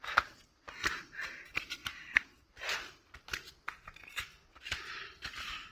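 Footsteps through leafy undergrowth: irregular rustling and crunching of leaves and stems, with sharp clicks mixed in. The sound cuts off suddenly near the end.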